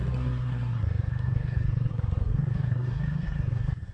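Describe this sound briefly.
Motorbike engine running, its pitch rising and falling.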